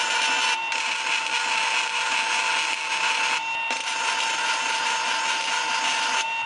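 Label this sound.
welder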